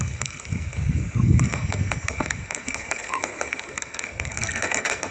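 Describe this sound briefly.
Outdoor ambience on a handheld recording: a constant rapid crackle of clicks.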